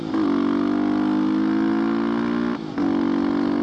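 Yamaha WR250X's 250 cc single-cylinder four-stroke engine through a full FMF exhaust, accelerating hard under the rider: the revs climb, drop at a gear change just after the start, climb again and drop at a second shift near the end.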